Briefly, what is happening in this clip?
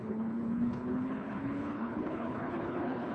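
2018 Ford GT's twin-turbo V6 accelerating, its engine note rising steadily in pitch and getting louder as the car approaches.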